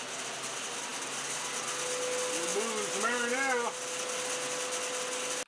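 AC Infinity Airlift T16 shutter exhaust fan running with its automatic shutters open, a steady rushing whir over a low hum. A steady higher tone joins about one and a half seconds in, and the sound cuts off suddenly near the end.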